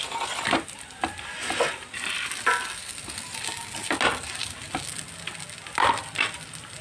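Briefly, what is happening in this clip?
A spoon scraping and tapping on a dosa pan while spreading potato masala over a cooking dosa, with a few sharp clinks over a faint sizzle.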